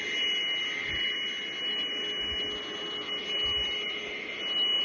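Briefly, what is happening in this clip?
Cordless stick vacuum cleaner switching on.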